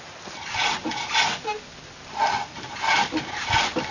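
Freshly felled green wood being turned on a spring-pole lathe: a turning chisel cuts the spinning wood in repeated short strokes, roughly two a second, beginning about half a second in.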